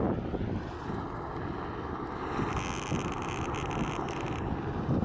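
Wind buffeting the microphone, with the distant drone of a police helicopter circling overhead; a higher hiss joins for about two seconds midway.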